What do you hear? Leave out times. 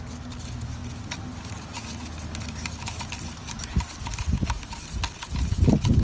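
Paint being stirred with a stick in a thin plastic cup: a steady run of light clicks and scrapes against the cup.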